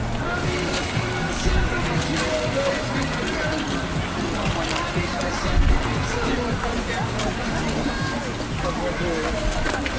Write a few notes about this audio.
Marché au puces Stade Strasbourg-Neudorf, déambulation, enregistrement Zoom H4N